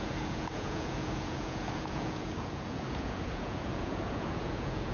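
Steady city traffic noise, a dense even rumble with a few faint clicks.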